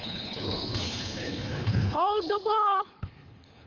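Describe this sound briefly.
A basketball dribbling and bouncing on a hardwood gym floor.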